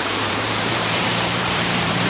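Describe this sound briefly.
Flooded Boquet River rushing past in a steady, loud torrent.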